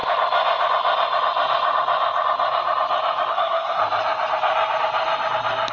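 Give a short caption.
Model freight train rolling along the layout track: a steady, fast clatter of the cars' wheels on the rails as the train runs past.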